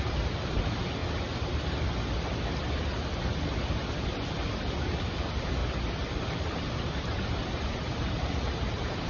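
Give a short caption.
Steady rainfall: an even hiss of rain that keeps the same strength throughout.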